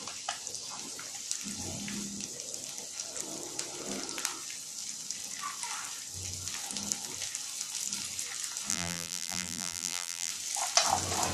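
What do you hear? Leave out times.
Corn kernels sizzling in a frying pan while chopsticks stir them, with irregular clicks and scrapes of the chopsticks against the pan over a steady hiss.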